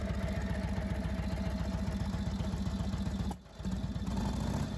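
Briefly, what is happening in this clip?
Harley-Davidson WLA's 45 cubic inch flathead 45-degree V-twin running with an even, rapid pulse.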